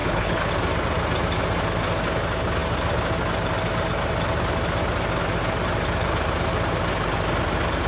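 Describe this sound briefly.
Scania truck's diesel engine running at a steady idle while the Hiab loader crane is worked hydraulically, its boom moving.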